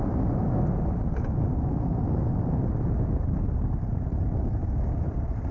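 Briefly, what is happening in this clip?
Driving noise heard from beneath a moving Nissan Patrol GQ at its front axle.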